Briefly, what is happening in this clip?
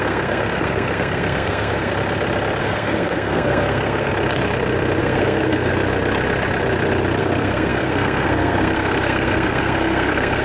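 Yanmar B7 mini excavator's diesel engine running steadily while the machine digs soil and roots with its bucket, with a few brief knocks.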